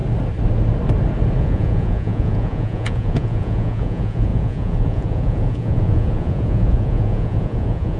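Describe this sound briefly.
Car driving on a snow-covered road, heard from inside the cabin: a steady low rumble of engine and tyre noise.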